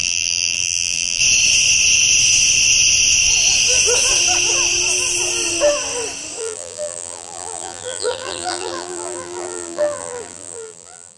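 Night-time insect chirring, like crickets, runs steadily and stops about two-thirds of the way through. From about four seconds in, warbling calls that rise and fall join it, with two long, steady low tones. Everything fades out near the end.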